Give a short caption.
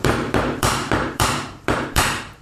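Hand tools working wood: chisel cuts on a wooden joint.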